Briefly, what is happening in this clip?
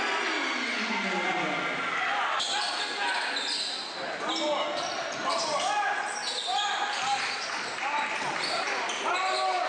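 Basketball being dribbled and bouncing on a hardwood gym floor during live play, in the echo of a large gym, amid players' and spectators' shouting voices.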